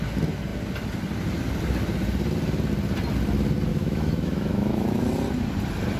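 Diesel truck engines running as trucks pass, with one engine rising in pitch about two-thirds of the way in as it accelerates.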